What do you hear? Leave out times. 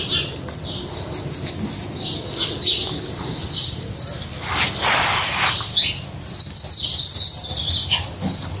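Birds chirping in short, scattered high calls.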